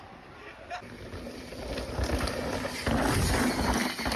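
Mountain bike ridden past close by on a dirt trail, its tyres rolling and skidding over the dirt, building up and loudest about three seconds in as it goes by.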